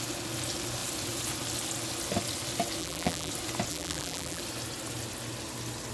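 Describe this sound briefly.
Battered shrimp deep-frying in a pot of oil.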